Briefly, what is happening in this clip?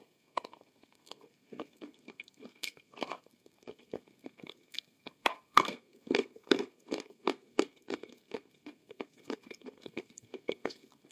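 Close-miked chewing of a mouthful of white chalk paste.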